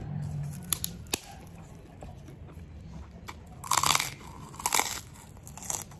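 Crisp white krupuk cracker crunched between the teeth in three loud bites near the end, with a couple of small mouth clicks before them. A brief loud pitched sound opens it.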